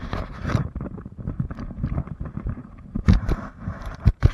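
Close handling noise on an action camera being repositioned: irregular rustling, scraping and clicks, with two sharp knocks about three and four seconds in.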